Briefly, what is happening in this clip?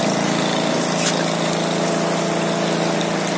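A motor hums steadily with several held tones. A few short clicks, steps on stones, come through over it.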